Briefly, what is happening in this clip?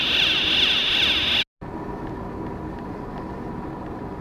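Single-tube fabric reversing machine running, with a loud, steady, high-pitched whine and air rush from its 7.5 hp motor and blower.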